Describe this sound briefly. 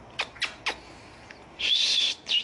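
Doberman puppy giving high-pitched squeals.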